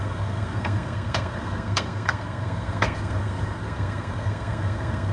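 Chicken liver and onions sizzling in a stainless steel skillet, with a wooden spatula stirring and knocking against the pan about five times in the first three seconds, over a steady low hum.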